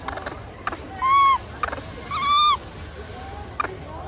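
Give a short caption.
Baby macaque crying.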